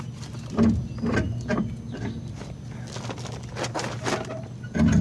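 Heavy rear brake drum being worked off the axle hub by hand: a few dull metal knocks, then a stretch of scraping and rattling, then a heavy clunk about four and a half seconds in.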